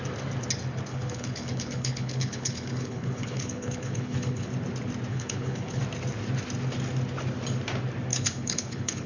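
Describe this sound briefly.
Nuts and bolts being threaded by hand onto a go-kart's third-bearing housing.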